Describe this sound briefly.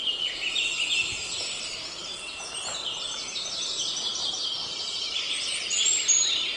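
Several wild songbirds singing at once, overlapping trills and rapid chattering phrases.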